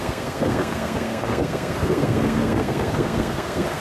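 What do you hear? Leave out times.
Wind buffeting the microphone aboard a motor ship under way, over a steady rush of water and engine noise.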